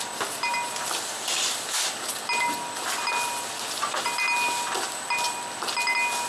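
Yeast dough being kneaded by hand on a stainless steel worktable, with a sharp knock about two seconds in. Short, steady high ringing tones come and go repeatedly behind it.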